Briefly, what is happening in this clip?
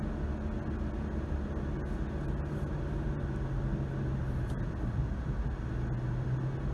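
Car driving at road speed: steady tyre and road noise, with a low engine hum that swells and fades several times.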